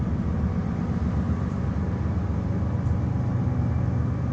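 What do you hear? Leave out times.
Solaris Urbino 12 III city bus driving, heard from inside the passenger cabin.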